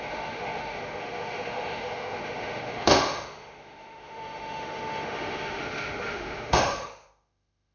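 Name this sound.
hammer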